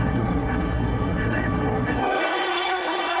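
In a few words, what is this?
train horn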